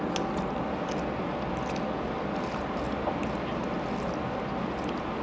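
Steady low room noise, with a few faint clicks as rice and curry are mixed by hand on a steel thali plate.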